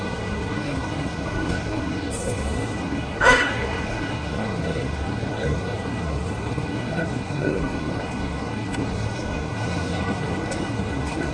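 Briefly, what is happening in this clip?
Steady city street traffic noise.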